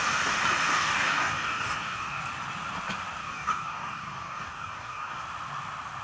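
Railway passenger coaches rolling past over jointed track and pointwork, the wheels clicking over the rail joints. The sound grows quieter about one and a half seconds in as the last coach draws away, with one sharp click a little under three and a half seconds in.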